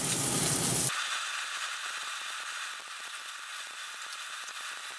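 Pork belly slices sizzling and crackling in a hot wok as their fat begins to render. A low rumble under it drops away about a second in; the sizzle then fades gradually and cuts off abruptly near the end.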